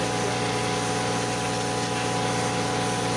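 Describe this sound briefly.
Hot-water pressure washer jet hissing steadily as it sprays greasy engine and gearbox parts.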